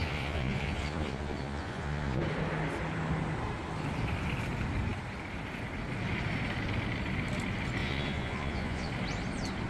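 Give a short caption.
Street traffic ambience: a steady mix of vehicle noise and general city sound.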